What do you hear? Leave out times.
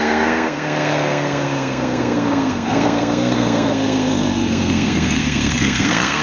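Yamaha XS650 parallel-twin motorcycle accelerating hard.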